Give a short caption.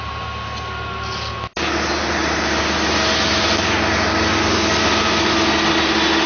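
Plasser & Theurer Unimat Compact tamping machine's diesel engine running with a steady hum.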